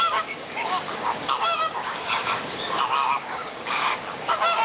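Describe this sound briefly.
A string of animal calls: a long stretch of dense, noisy chattering.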